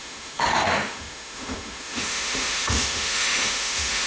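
A chicken curry sizzling in a hot pan as it is stirred with a spoon. There is a brief loud scrape or burst about half a second in, and the sizzle gets louder and steadier after about two seconds.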